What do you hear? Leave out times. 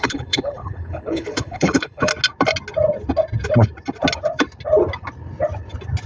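Hand tools clinking and clicking against metal engine parts while bolts are worked loose: a rapid, irregular run of sharp metallic clicks.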